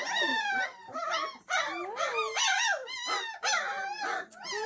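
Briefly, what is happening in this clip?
Twenty-day-old Great Dane puppies whining and yelping: a run of high, wavering calls, one after another with short gaps.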